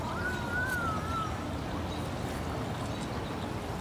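Steady outdoor background rumble, with a thin wavering whistle during the first second and a half.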